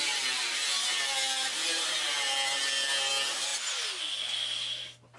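Angle grinder's disc biting into the sheet-steel rear deck panel, then lifted off and switched off about three and a half seconds in, its pitch falling as it spins down. After that only a steady low hum and a few light clicks.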